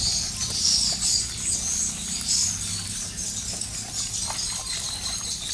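Water from a garden hose running into a plastic basin and splashing as the basin is scrubbed clean with a coconut husk, with steady high bird chirping throughout.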